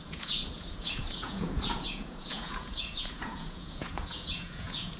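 Small birds chirping repeatedly outdoors, about three short, high, slightly falling chirps a second, with a few footstep-like clicks mixed in.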